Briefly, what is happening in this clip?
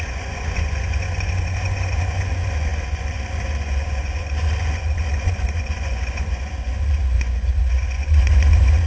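Renault engine of a single-seat formula racing car running at speed.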